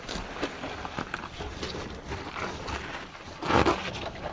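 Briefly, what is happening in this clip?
Tyres of a Mercedes-Benz G-Class crunching and scraping over rock and loose gravel as it crawls slowly over a rocky slope.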